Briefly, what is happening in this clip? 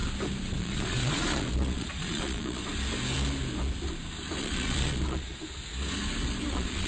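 Off-road 4x4's engine revving up and down in repeated surges under heavy load as the vehicle strains to climb a steep muddy bank and fails to get over a pipe, heard from inside the cab.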